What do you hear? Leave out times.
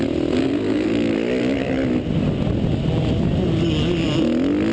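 Motocross bike engine at race pace, its pitch rising and falling over and over as the rider accelerates, shifts and backs off around the track.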